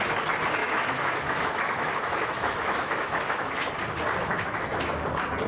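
Audience applauding, a crowd of many hands clapping that breaks out all at once and keeps up evenly.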